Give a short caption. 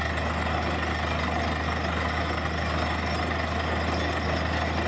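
Truck-mounted borewell drilling rig running steadily while drilling, its engine and drill working without a break.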